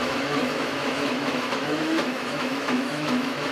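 Countertop electric blender running steadily, puréeing a thick mixture of chickpeas, tahini, oil and water into hummus.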